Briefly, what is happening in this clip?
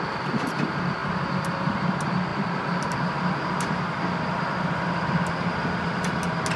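Tugboat's diesel engine running steadily, a drone with several steady tones.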